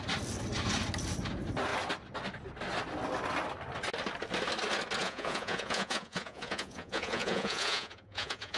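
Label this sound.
gun handling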